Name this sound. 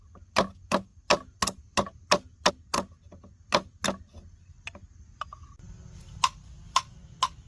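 knife chopping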